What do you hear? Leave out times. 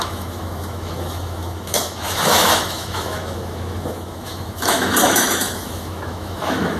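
Plastic cable packaging bags crinkling and rustling as a stack of them is handled and moved.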